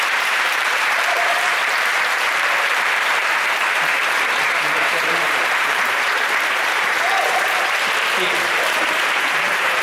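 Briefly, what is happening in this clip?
Concert audience applauding, a steady, sustained clapping.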